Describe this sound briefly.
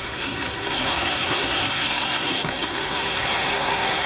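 Roomba robot vacuum running, its motors and brushes whirring steadily. The pitch and loudness shift several times, with a few sharp clicks in the later part.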